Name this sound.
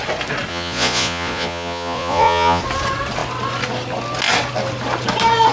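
chicken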